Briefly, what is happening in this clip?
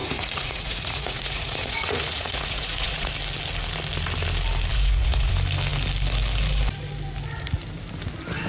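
Small whole fish sizzling in hot oil in a wok: a steady loud hiss with occasional sharp pops of spitting oil.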